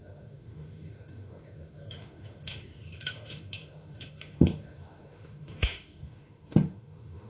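Glass bottles being handled and set down on a table: a scatter of small clicks and knocks, with three sharper knocks in the second half.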